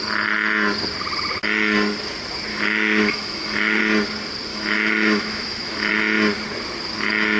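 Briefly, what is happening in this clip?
American bullfrog calling.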